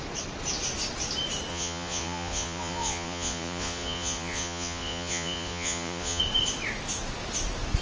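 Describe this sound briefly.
Wild birds chirping.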